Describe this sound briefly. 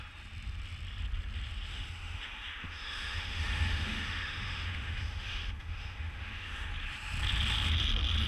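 Airflow buffeting the microphone of a camera on a paraglider during wingovers.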